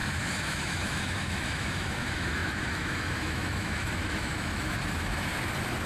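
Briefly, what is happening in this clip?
Passenger carriages of a steam-hauled train rolling past on the rails: a steady, unbroken rumble of wheels on track with a hiss over it.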